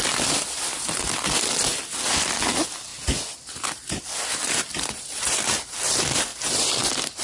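Weeds being pulled up by hand from a soil bank: irregular rustling of leaves and the tearing of stems and roots coming out of the earth.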